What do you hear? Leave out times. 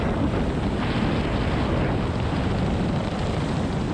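Wind buffeting the camera microphone during a parachute descent under canopy, a steady loud rushing.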